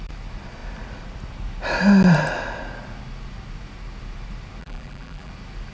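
A man's sigh about one and a half seconds in: a short breathy exhale carrying a brief falling voiced tone, over a faint steady low hum.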